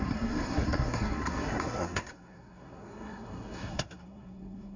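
Drag-racing car engines accelerating hard, loud, with rising pitch. About two seconds in a click cuts it off abruptly, and a quieter car engine revs up and down; another click comes about four seconds in.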